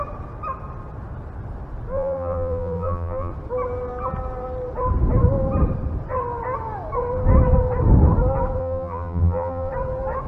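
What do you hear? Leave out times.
Beagles baying while they run a rabbit's trail. Short yelps come first.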